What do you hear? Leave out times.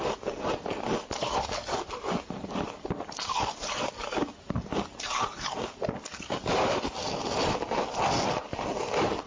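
Foam ice being bitten and chewed: loud, dense crackling crunches, one after another.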